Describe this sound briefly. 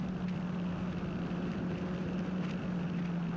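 Motorcycle engine running steadily at road speed, its note drifting slowly up and down with a few gentle rises in revs, under heavy wind rush on the microphone.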